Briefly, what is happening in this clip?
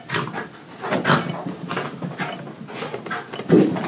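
Two small dogs play-fighting, panting and scuffling, with irregular short noises and one sharper sound late on.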